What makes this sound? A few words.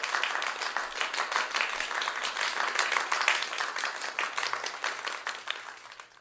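applause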